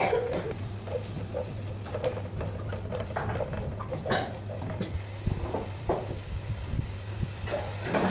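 Kitchen handling sounds: a wooden spatula scraping and knocking in a nonstick wok, with scattered clicks and knocks of utensils and a bowl over a low steady hum.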